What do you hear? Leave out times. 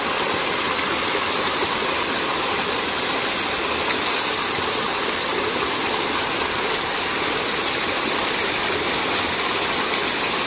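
River water flowing: a steady, even rushing of water.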